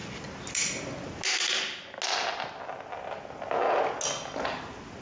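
A few sharp clicks and taps with short scraping rustles fading after them, as a mouse handles a small ball on a wooden toy basketball board and hoop.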